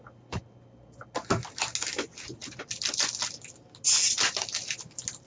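Foil wrapper of a trading card pack crinkling and tearing as it is pulled open by hand, in quick irregular rustles, loudest about three and a half seconds in. A single click comes before the crinkling starts.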